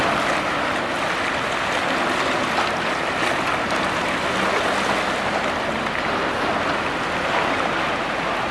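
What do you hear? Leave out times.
Steady rushing and lapping of water churned up by a large lake freighter's hull sliding past close along the canal pier wall.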